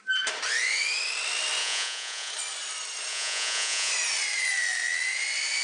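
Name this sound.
miter saw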